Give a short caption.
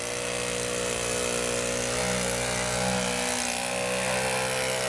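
Radio-controlled aerobatic model plane's motor and propeller running at hover throttle as the plane hangs nose-up in a torque roll. The pitch rises and falls a little with small throttle corrections.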